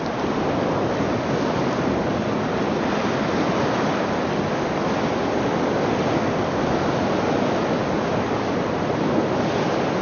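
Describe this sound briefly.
Heavy sea surf breaking and washing over a rocky shore, a steady rushing noise mixed with wind on the microphone.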